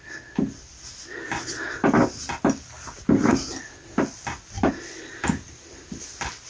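A microfiber cloth rubbing and scuffing inside the open body of a chrome bath mixer tap, with irregular short knocks from handling as the tap body is wiped out.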